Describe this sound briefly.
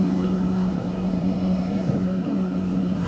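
Outboard motor running steadily at trolling speed.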